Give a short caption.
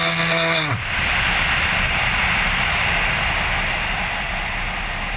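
Electric motor and propeller of a Multiplex Xeno RC plane running at steady throttle, heard close up from a camera mounted on the airframe. Its pitch rises slightly.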